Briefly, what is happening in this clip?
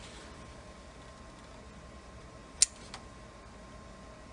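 Scattered sharp clicks and snips of hand tools and wire being handled on a car's wiring harness ground.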